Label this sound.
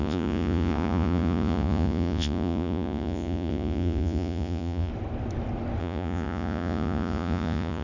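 outboard motor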